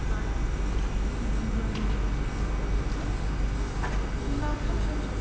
Breite Str., Köln - midnight ambience /w rattling exhaust
Cologne city, midnight ambience, exhaust / ventilation is rattling, someone puts up posters, a car is starting
(Sony PCM D50, Primo EM172)